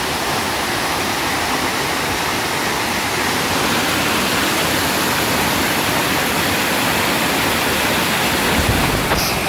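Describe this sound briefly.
Waterfall crashing into its plunge pool: a steady, loud rush of falling water whose level shifts slightly a few times.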